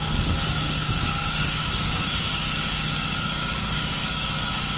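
Fishing boat's engine running steadily: a constant low drone with a steady thin whine over it and a high hiss.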